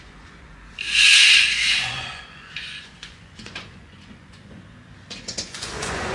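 A curtain swished open along its rail, a loud swish about a second in, followed by a few light clicks and knocks as a window is unlatched and pushed open. Near the end a steady rush of outside noise comes in through the opened window.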